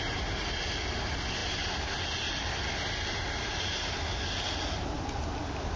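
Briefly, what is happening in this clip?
Wind rumbling on the microphone over a steady hiss of falling sleet and rain.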